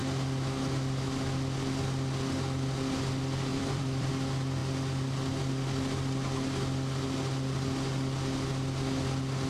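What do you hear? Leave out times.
Twin turboprop engines and propellers of a Beechcraft King Air B100, heard inside the cockpit on approach to land: a loud, steady low propeller drone with several even tones above it over a rushing noise, unchanging throughout.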